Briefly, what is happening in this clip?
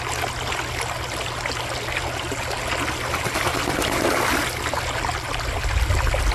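Pond water trickling steadily.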